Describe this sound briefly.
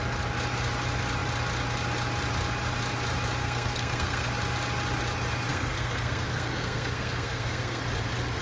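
Steady machinery drone of lab equipment and ventilation: a strong low hum over an even rushing air noise.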